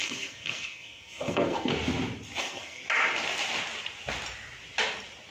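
Handling noise as the soundbar is lifted off its subwoofer, with two sharp knocks of hard plastic, the louder about three seconds in and another near the end.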